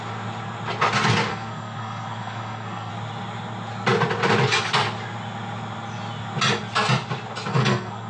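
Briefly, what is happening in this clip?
Kitchenware knocking and clattering as it is handled at a sink, in three short bursts of sharp knocks, over a steady hum.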